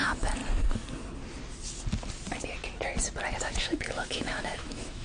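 A soft whisper, then fingernails tapping and scratching on the cover of a hardcover book held close to the microphone, a string of light irregular taps.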